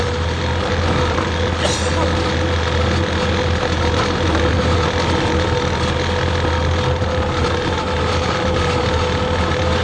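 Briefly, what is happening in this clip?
Skid steer's diesel engine running steadily at working revs with a constant whine over its low drone as it pulls a scraper pan through dirt, with scattered light clicks and rattles.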